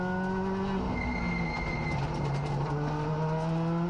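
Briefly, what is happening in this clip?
Rally car engine heard from inside the cockpit, pulling hard with its pitch climbing through each gear and dropping at every upshift, several times over, with road and tyre noise underneath.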